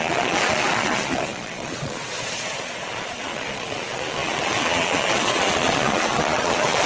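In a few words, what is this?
ocean waves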